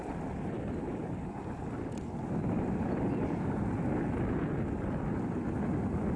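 Boeing 737-800's twin CFM56-7B turbofan engines at takeoff power as the airliner rolls down the runway: a steady, low jet rumble.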